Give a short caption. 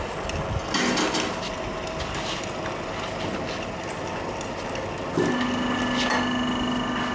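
Metal knocks and clanks from handling a polyethylene pipe butt fusion welding machine and its disc tool.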